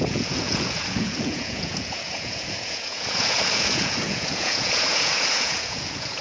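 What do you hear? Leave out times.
Small sea waves breaking and washing over a shallow rocky, weed-covered shore.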